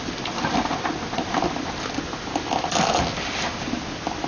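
Small clicks and rubbing of hard plastic as fingers work at an action figure's hand and wrist joint, with one louder click about three seconds in.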